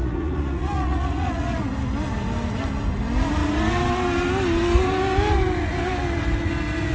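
DJI Mini 2 drone's propellers whining in flight, the pitch wavering up and down as the motors adjust. The whine swells a little from about halfway through, then eases back.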